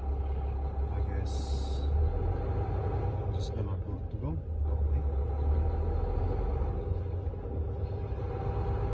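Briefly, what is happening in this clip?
A semi truck's engine running at low speed, heard from inside the cab as a steady low drone while the truck creeps forward.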